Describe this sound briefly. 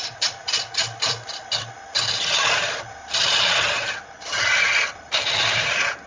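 A hand-held turning chisel cutting a spinning wooden spindle on a wood lathe.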